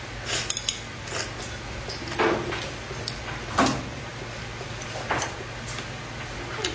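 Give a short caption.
Eating sounds: chopsticks clicking against a plate and chewing, heard as scattered short clicks and soft mouth noises over a steady low hum.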